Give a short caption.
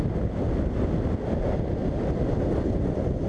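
Steady rush of wind buffeting a helmet-mounted camera at riding speed, with a BMW F750GS motorcycle's engine and tyre rumble underneath, running at an even pace without sharp changes.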